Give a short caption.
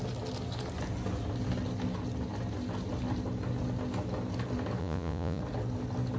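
Meat grinder running with a steady low motor hum as it grinds frozen ice-cream bars and their wooden sticks.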